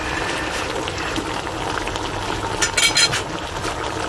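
Pot of kare-kare peanut-sauce stew bubbling steadily on the boil, with a quick cluster of sharp metal clinks, a utensil against the pot, about three seconds in.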